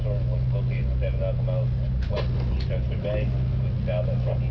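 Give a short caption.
A boat's engine droning steadily while underway, with a faint untranscribed voice over it.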